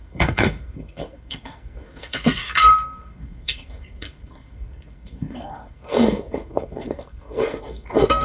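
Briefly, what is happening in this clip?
Close-up eating sounds: scattered slurps, smacks and chewing.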